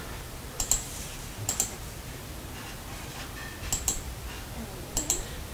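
Computer mouse clicking: four quick pairs of sharp clicks spread across a few seconds, over a steady low room hum.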